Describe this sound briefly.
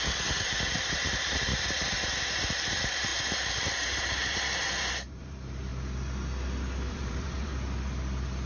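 Cummins diesel engine of an Ingersoll Rand 750 cfm portable air compressor running steadily.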